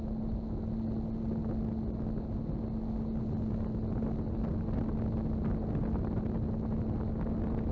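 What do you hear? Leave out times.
Sea-Doo Fish Pro jet ski's four-stroke three-cylinder Rotax engine idling with a steady low hum.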